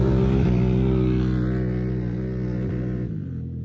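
Quad ATV engines at full throttle in a drag race, held at high revs with brief dips in pitch, then dropping about three seconds in and fading as the quads pull away down the strip.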